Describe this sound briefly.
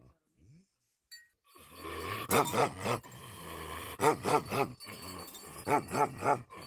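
Large black livestock guardian dog barking with its head raised.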